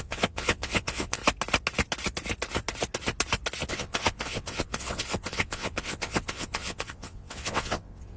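Tarot cards being shuffled by hand: a rapid run of card clicks, about eight a second, that stops about seven and a half seconds in.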